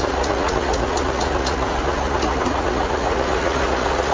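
Old marine diesel engine idling out of gear, a steady low running note with its open valve gear ticking about four times a second for the first couple of seconds.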